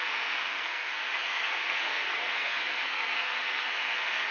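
Steady rushing cabin noise inside a Cessna 152 on final approach to land, engine and airflow blending into an even hiss with no distinct engine note.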